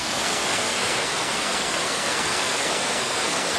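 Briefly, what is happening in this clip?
Tortum Waterfall, a large waterfall, heard from close beside it.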